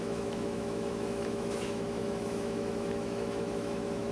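Steady room hum made of several held low tones over a faint hiss, with no speech.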